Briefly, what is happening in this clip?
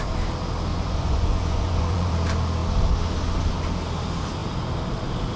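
Stockholm metro train running, heard from inside the carriage.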